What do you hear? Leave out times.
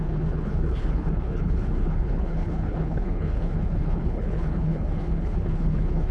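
Steady drone of an airliner cabin in cruise: engine and airflow noise, strongest in the low end, with a faint steady high whine. A few faint clicks and rustles rise above it.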